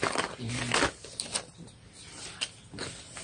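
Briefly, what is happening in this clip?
Printed cardboard dinosaur domino pieces being handled and popped out of their punch-out sheet.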